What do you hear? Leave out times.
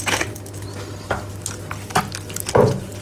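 Metal spoon clinking and scraping against a bowl of grated cucumber.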